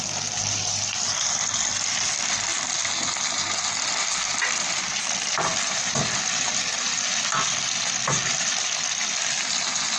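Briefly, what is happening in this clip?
Chicken and green squash frying in a stainless steel pot, with a steady sizzle. Now and then there are sharp knocks against the pot.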